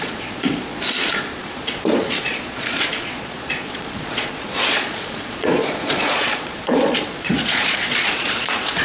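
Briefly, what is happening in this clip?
Plastic spreader scraping contact cement onto the layout base in short, irregular strokes, with the rustle and rub of a grass mat being lifted and pressed down by hand.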